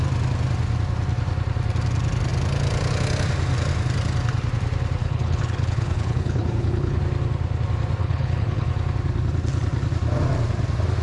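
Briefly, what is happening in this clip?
ATV engine running steadily at low speed, with Polaris RZR side-by-side engines revving as they drive through a muddy water hole.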